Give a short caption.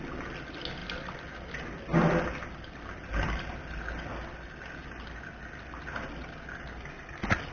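Tap water running into a ceramic sink and splashing unevenly over a soaked waste-ink pad sponge being rinsed by hand.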